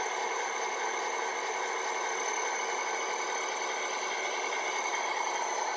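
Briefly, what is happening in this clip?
Simulated diesel truck engine idling steadily from the loudspeakers of Tamiya MFC multi-function sound units in RC trucks, thin and without deep bass.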